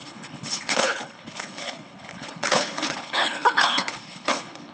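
Wooden skateboard deck and wheels clacking against concrete during a trick attempt: about four sharp knocks, the loudest a little under three seconds in.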